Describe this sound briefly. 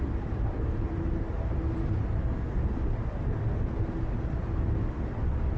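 Car driving along a road: a steady low rumble of tyre and engine noise.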